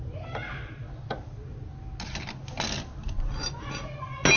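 Hand tools (locking pliers and a screwdriver) clicking and scraping on metal as an aluminium plate is pried off a Honda Wave S100's crankshaft, with a short ringing metallic clatter near the end.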